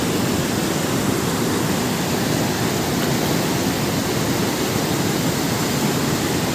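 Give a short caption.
Mountain stream rushing over and between rocks: a steady, unbroken rush of water.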